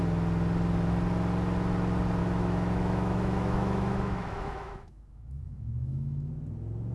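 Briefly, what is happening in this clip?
Ford F-150's 5.0L Coyote V8 revved at a standstill: a series of short throttle blips.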